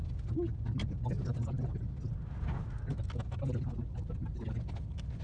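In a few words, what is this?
car parts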